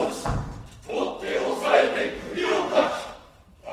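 Several men shouting battle cries together in short bursts during a staged fight, with a low thud about half a second in.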